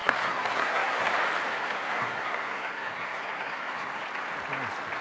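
A large audience applauding. The clapping swells in the first second or so, then slowly eases off.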